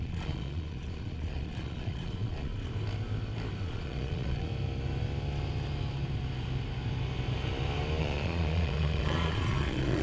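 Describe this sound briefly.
Mini dirt bike engines heard from on board the rider's own bike.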